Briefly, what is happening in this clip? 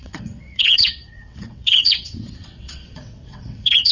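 A caged prenjak calling: a long series of short, sharp chirps, some single and some in quick runs of three or four.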